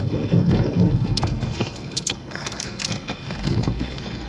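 An Alfa Romeo car driving over a snow-covered road, heard from inside the cabin: a low engine and tyre rumble, heavier in the first two seconds and then easing off, with scattered light clicks and rattles.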